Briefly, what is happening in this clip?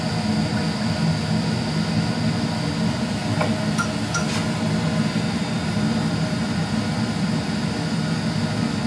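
Steady rushing background noise with a low hum.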